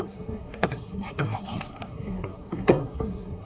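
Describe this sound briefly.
Scattered light clicks and creaks from a large plastic syringe as its plunger is pushed to force gear oil into an ATV's front differential fill hole.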